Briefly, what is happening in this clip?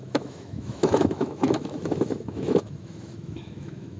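Close-up handling noise as a caught fish is held and worked off the hook in a small boat.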